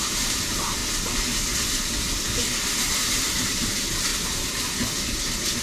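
Steady hissing background noise with no distinct event standing out.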